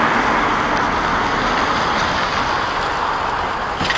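Road traffic noise from a dual carriageway: a steady hiss of tyres on tarmac that slowly fades.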